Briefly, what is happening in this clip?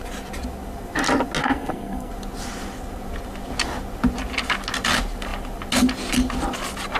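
Sheets of paper rustling and being shifted.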